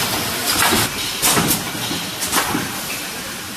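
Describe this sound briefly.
Automatic bottle screen printing machine running.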